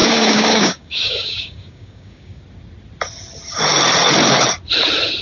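A man snoring in his sleep: two snores about three and a half seconds apart, each a long loud snore followed by a shorter, softer breath sound.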